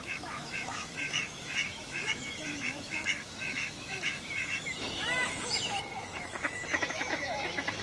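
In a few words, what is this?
duck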